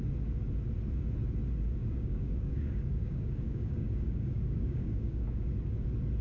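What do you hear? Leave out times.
Airplane cabin noise: a steady, loud, low drone of engine and rushing air, with a faint constant hum.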